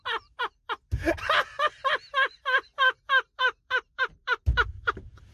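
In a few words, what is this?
laughter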